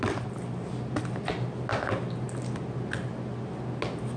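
Kitchen tongs clicking as they grip and turn raw chicken breasts on a plate: a handful of sharp, irregularly spaced clicks.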